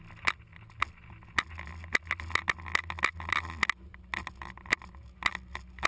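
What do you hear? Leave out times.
SUV driving over desert sand, heard from a camera mounted on the outside of the vehicle: wind buffets the microphone with irregular crackling over a low, steady engine and tyre rumble.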